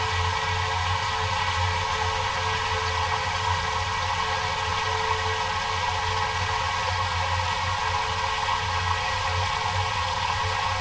circular street lamp trapped between two ponds
1 January 2014, 14:50